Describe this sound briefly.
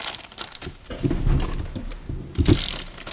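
Small metal gasket washers clinking and plastic parts bags rustling as they are handled and sorted by hand.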